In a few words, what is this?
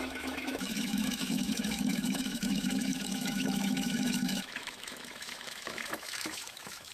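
water tap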